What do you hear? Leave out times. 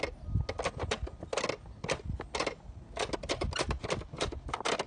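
Playskool pop-up animal toy clicking and snapping as its plastic buttons, switches and spring-loaded pop-up doors are worked by hand.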